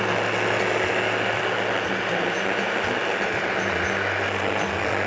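Electric hand blender's motor running steadily in its chopper bowl, pureeing tomatoes, peppers and onion with oil into a sauce.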